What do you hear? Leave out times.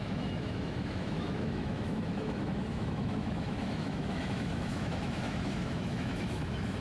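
Double-stack intermodal container well cars rolling past, a steady, loud rumble of steel wheels on the rails.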